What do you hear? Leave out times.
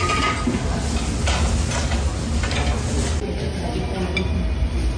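Breakfast-restaurant background: a steady low hum with scattered light clinks of tableware.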